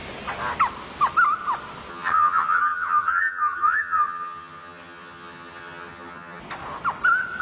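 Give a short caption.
White-crested laughingthrush singing.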